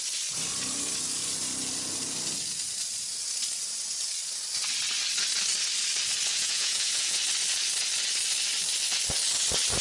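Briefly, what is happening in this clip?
Steam hissing steadily from the nozzle of an LPG-fired mobile steam car wash machine's steam gun as the jet is sprayed onto concrete and along a car door. The hiss grows louder and fuller part-way through, with a couple of brief dips.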